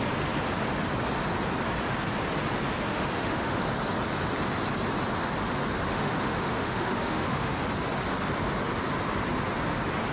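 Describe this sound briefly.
Mountain stream water rushing over rocks: a steady, even rush that holds at one level throughout.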